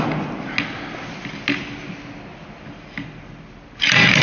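Scattered light clicks and taps of an airsoft revolver being handled on a plate, growing fainter. About three and a half seconds in, a sudden loud, dense noise cuts in and stays to the end.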